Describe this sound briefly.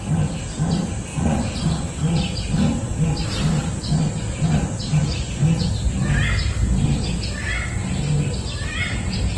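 Small birds chirping over steady outdoor background noise.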